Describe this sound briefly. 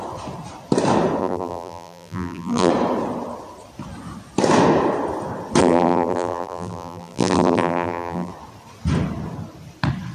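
Tennis balls being struck and bouncing in an indoor tennis hall.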